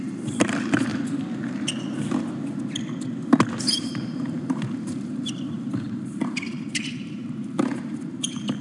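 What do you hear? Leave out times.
Tennis rally on an indoor hard court.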